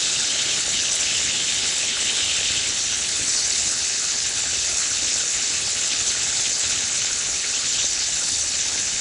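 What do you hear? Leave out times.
Steak sizzling steadily on a hot iron griddle plate.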